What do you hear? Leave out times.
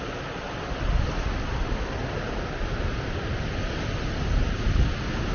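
Sea surf washing and breaking on a rocky shore, a steady rushing wash, with wind buffeting the microphone in gusts.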